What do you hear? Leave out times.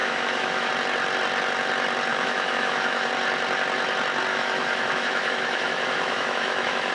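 A motor running at a constant speed: an even mechanical hum and whine made of several steady tones over a rushing noise, unchanging throughout.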